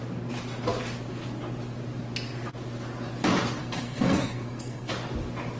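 Two sharp knocks about a second apart over a steady low hum, the noise of someone moving about at an open kitchen cabinet.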